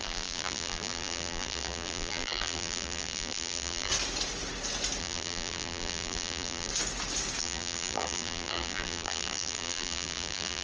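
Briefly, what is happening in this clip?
Mackerel fillet frying in oil in a pan: a steady sizzle with scattered spits and pops.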